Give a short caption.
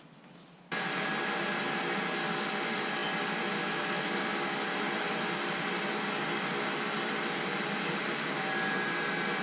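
Model 54 electric tube bender's motor running steadily while it bends a steel tube to 44 degrees.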